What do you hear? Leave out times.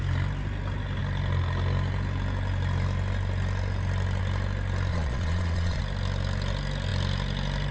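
Heavy earthmoving machine's diesel engine running steadily, with a few faint clanks.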